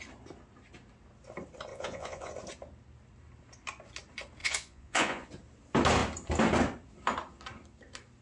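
Scattered metal clicks, scrapes and clanks as a screwdriver pries apart the crankcase halves of a Suzuki LT250R two-stroke engine. Two loud knocks come about two-thirds of the way through.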